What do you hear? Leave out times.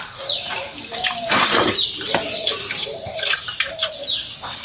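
Domestic chickens clucking and chirping.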